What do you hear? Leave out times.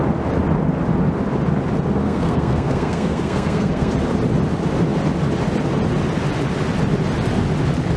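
Heavy rain pouring down in a violent thunderstorm, with deep rolling thunder under the steady rush of the rain.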